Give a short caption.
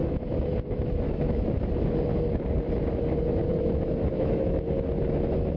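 A 1984 BMW R100RS's air-cooled flat-twin boxer engine cruises at freeway speed under heavy wind and road rush. The engine note holds steady, dips slightly.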